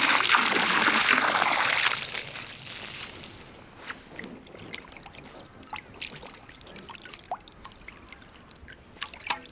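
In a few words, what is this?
pouring water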